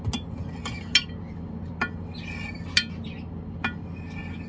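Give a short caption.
Metal knife blade clinking against a glass baking dish while cutting set jelly into cubes.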